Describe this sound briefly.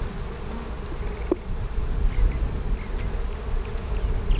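Honey bees buzzing in a steady hum over an open hive, with a few light clicks of a metal hive tool prying frames loose late on.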